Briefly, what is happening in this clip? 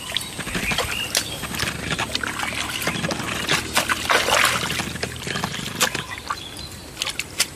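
Hands scooping and splashing in shallow muddy water: irregular wet sloshes and slaps of mud and water, a few sharper than the rest.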